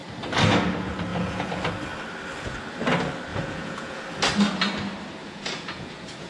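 A handful of sharp metallic clanks and knocks from a cow hoof-trimming crate's steel frame and fittings. The loudest comes about half a second in; the rest are spread out.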